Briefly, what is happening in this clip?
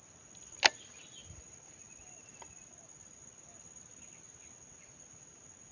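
Steady high-pitched insect chorus, like crickets.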